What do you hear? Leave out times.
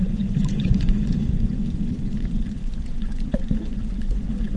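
Underwater sound picked up by a GoPro in its waterproof housing: a muffled, low rumble of moving water that surges unevenly, with scattered faint clicks.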